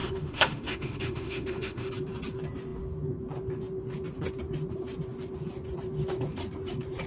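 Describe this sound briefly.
Paper being handled and rubbed: rustling, crinkling and scratchy clicks as the printed design and stencil sheet are worked by hand.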